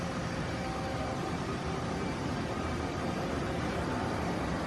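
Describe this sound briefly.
Okuma Multus U3000 mill-turn center running with its coolant system, a steady mechanical hum and rush of noise with several faint, steady whining tones.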